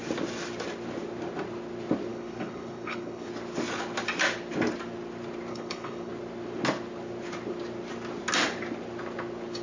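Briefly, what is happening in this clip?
Plastic parts of an ASUS EeePC 1015PEB netbook being pried apart and handled by hand: scattered clicks and knocks of clips and panels.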